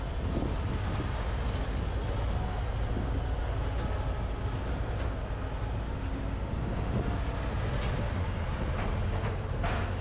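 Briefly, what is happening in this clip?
Heavy farm machine's diesel engine running steadily close by, loud and low-pitched, with some light rattling over it.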